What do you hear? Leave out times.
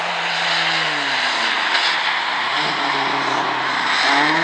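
Rally car engines driven hard: the pitch climbs, drops back at each gear change and climbs again as the cars accelerate past and away.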